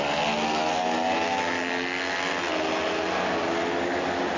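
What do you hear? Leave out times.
Several racing motorcycle engines running hard on the circuit, their overlapping notes rising and falling as the bikes pass.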